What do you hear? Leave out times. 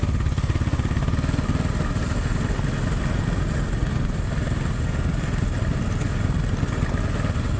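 Dirt bike engine running under way on a trail, loud and close to the camera, its note shifting with the throttle.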